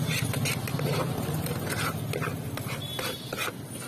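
Metal knife knocking and scraping against the inside of an aluminium can as wood apple (bel) pulp is stirred and mashed, in quick irregular clacks, over a low steady hum that fades about halfway through.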